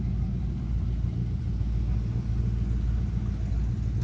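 Classic cars rolling slowly past at low speed, a lowered old Chevrolet pickup and a gold early-1960s Chevrolet, their engines giving a steady low rumble.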